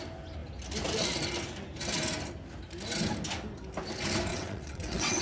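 Corrugated steel roller shutter being raised, its slats rattling in surges about once a second.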